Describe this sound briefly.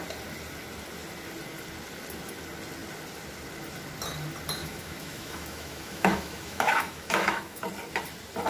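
Diced potatoes frying in oil in a pan, a steady sizzle.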